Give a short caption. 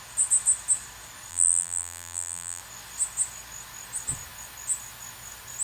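Quick, high-pitched chirps in irregular bursts of several notes, over a steady, high, pulsing insect trill.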